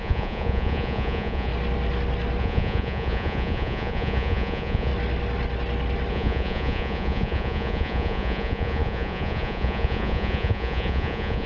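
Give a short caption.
EMD 567 two-stroke V12 diesel engine of an NZR Da class (EMD G12) locomotive running steadily under power while the locomotive travels, heard close up from its front end.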